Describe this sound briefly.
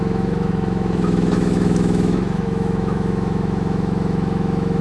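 Kymron YH14 mini excavator's small gasoline engine running steadily under digging load.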